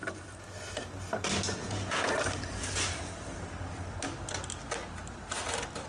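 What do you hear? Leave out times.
Electric heat gun blowing steadily with a whine of its fan, heating thin walnut strips to soften them for bending.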